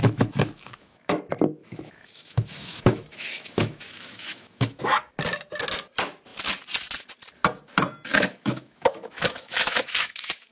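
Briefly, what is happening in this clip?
Food-preparation sounds from a recipe video: a quick run of knocks and clinks of utensils against pots, dishes and bowls.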